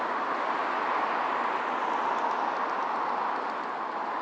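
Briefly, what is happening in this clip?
Steady street traffic noise, mostly the hiss of car tyres on the road, swelling and easing slowly.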